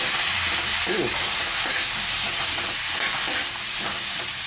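Shrimp sizzling in butter and oil in a frying pan while a spoon stirs them, with a few sharp clicks of the spoon against the pan.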